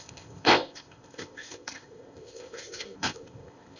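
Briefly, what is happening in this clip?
Tarot cards being drawn from a deck and laid down, a handful of sharp card snaps and slaps with soft rustling between them.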